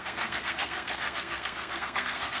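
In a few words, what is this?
scrubbing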